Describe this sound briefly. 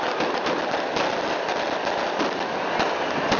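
Fireworks going off in quick, irregular succession.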